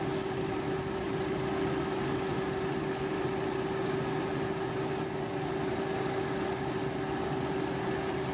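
Toyota Wigo engine idling with its newly replaced electric auxiliary fan running: a steady hum and rush of air, with the fan now free of abnormal noise.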